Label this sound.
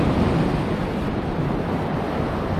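ocean waves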